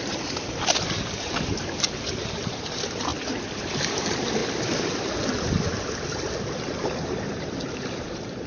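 Seawater lapping against a rocky shore, with wind buffeting the microphone, and a couple of sharp clicks about a half and one and a half seconds in.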